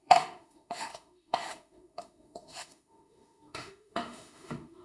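A metal spoon scraping and tapping against a plate and a steel bowl as green leaf paste is pushed off into flour. There are about eight sharp clinks and scrapes, roughly two a second, the loudest about a third of a second in.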